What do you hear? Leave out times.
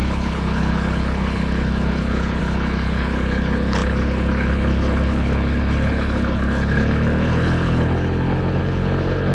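Honda Ruckus scooter's 49cc single-cylinder four-stroke engine running steadily as it is ridden slowly over a rutted dirt track.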